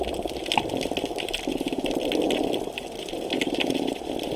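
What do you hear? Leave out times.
Underwater sound picked up by a camera resting on the seabed.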